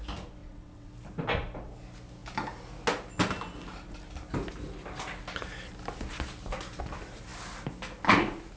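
Scattered light knocks, clicks and rustles of a guitar and gear being handled, with a louder knock near the end, over a faint steady electrical hum.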